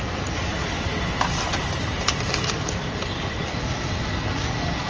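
Steady low rumble of street background noise, with a few short clicks and clinks of a metal ladle against plastic takeaway bowls.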